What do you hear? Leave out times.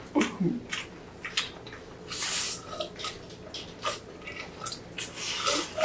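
Close-miked eating sounds: wet chewing and smacking of spicy cold noodles.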